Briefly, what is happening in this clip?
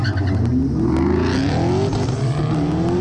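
Two cars launching hard from a standing start in a street drag race.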